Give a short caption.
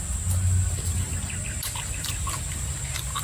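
Chewing and crunching of firm mango slices, with irregular sharp crunch clicks over a low steady rumble and a thin, steady high tone.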